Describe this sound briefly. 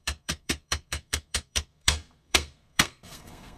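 Hand rubbing strokes on parts of a rusted revolver.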